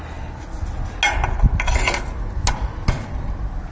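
Several short, sharp metal clicks and knocks, the loudest about a second in: a locking pin being fitted into the aluminium hinge bracket of a fold-over tower.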